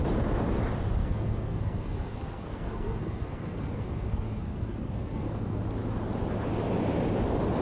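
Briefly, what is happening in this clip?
Surf breaking and washing up a sandy beach, with wind buffeting the microphone.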